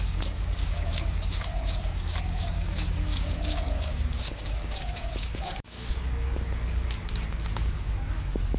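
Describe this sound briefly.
Knife scraping the scales off a whole fish, a long run of quick rasping strokes.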